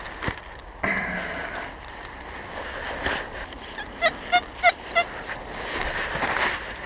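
XP Deus metal detector giving four short target beeps, about three a second, some four to five seconds in, over dry leaves and undergrowth rustling and crunching underfoot as the coil is swept across the forest floor.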